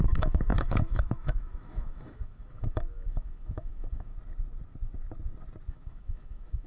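Clattering handling noise close to the microphone as a catfish is held up in plastic fish grippers: a quick run of sharp knocks and rattles over the first second and a half, then scattered single clicks over a low rumble.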